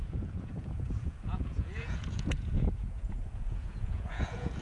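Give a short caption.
Wind buffeting the microphone over a low, steady rumble from a boat at sea, with brief snatches of voices.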